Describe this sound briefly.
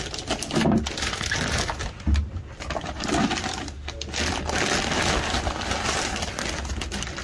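Packaging being handled and unwrapped: bursts of crinkling and rustling with a few sharp knocks.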